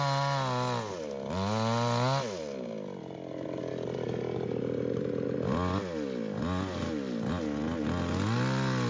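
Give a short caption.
Two-stroke New West 628 chainsaw with a 24-inch bar cutting into a thick sengon trunk at full throttle.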